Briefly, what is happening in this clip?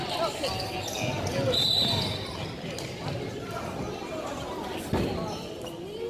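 Basketball being dribbled on a hardwood gym floor during play, amid spectators' voices in an echoing gym.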